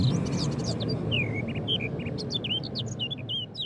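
Small birds chirping: a quick string of short, high calls, many of them sliding downward, coming faster toward the end.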